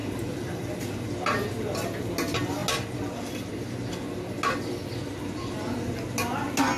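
A utensil clinking and scraping against a serving dish: about six sharp clinks with a brief ring, the loudest near the end, over a low steady hum.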